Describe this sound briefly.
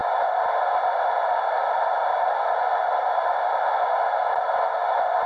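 Recorded Class 91 electric locomotive running sounds played by a DCC sound decoder through a model locomotive's small speaker: a steady, even noise with no deep bass.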